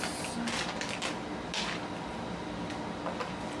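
A plastic dog-treat pouch crinkling as it is torn open by hand, with a few sharp rips and crackles; the loudest comes a little under two seconds in.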